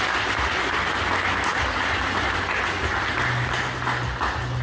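Audience applauding in a school gymnasium: dense, steady clapping from a large crowd.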